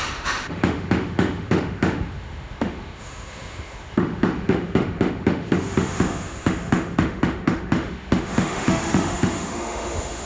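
Rubber mallet tapping a large floor tile to bed it down into the mortar, in two runs of quick, dull taps about four a second, after a short scrape of a straightedge across the mortar bed near the start.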